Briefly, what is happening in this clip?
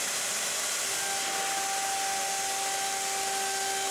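CNC router spindle and bit routing grooves into a fibreboard panel: a steady, loud hiss of the high-speed spindle and cutting.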